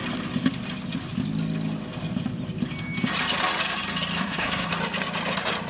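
A vehicle engine running with a steady low drone. About two and a half seconds in, a brighter hiss joins it.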